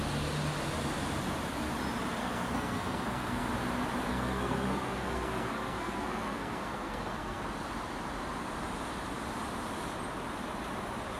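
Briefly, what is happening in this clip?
Busy city-street traffic: double-decker buses and cars driving past, with engine notes rising and falling as they pull away.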